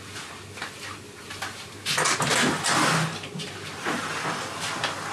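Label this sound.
knocks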